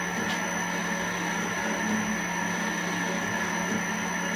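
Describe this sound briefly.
Metal lathe spindle running steadily at 500 rpm during a CNC threading cycle: a steady hum with a thin high-pitched whine over it.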